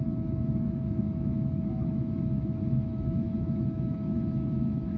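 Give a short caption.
Cabin noise inside a Boeing 777-300ER on approach with flaps extended: a steady rumble of airflow and its GE90 engines, with a thin steady whine over it.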